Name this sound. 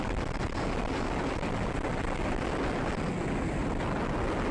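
outboard motor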